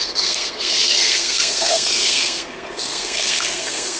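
Paper rustling as a coloring-book page is turned, then a hand rubs the new page flat: a soft, hissy swish with a brief pause a little before three seconds in.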